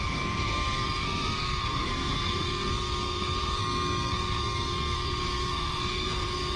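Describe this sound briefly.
Cinelog 35 cinewhoop FPV quadcopter's brushless motors and ducted propellers whining steadily in flight, the pitch shifting slightly with the throttle.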